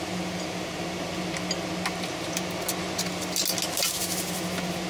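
A crow's beak clinks and taps against a small glass jar of water as it dips its food, with scattered clicks and then a quick run of loud clinks about three and a half seconds in. A flap of wings follows at about four seconds as it takes off, over a steady low hum.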